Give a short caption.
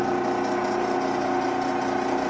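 Metal lathe's motor and gear train running at low speed, about 150 RPM, while a spiral point plug tap feeds itself into the part.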